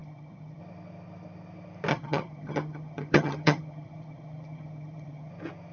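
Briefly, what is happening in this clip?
A cardboard trading-card box and its packs being handled on a table: irregular taps and knocks with brief rustles of packaging.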